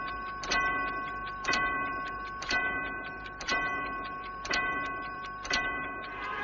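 Large clock ticking about once a second, each tick a sharp click followed by a ringing tone that fades away before the next. A hiss swells in the last second.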